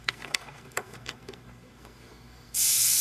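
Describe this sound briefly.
Small sharp clicks and ticks of a wiring harness and plastic ECU connector being handled.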